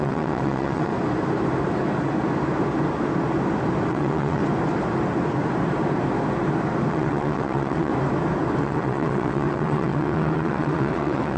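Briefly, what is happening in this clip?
Cabin noise of a jet airliner in flight: a steady, even low drone of engines and airflow that does not change.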